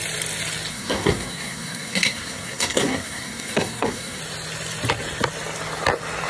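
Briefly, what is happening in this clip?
Garlic frying in olive oil in a pan, a low steady sizzle just starting.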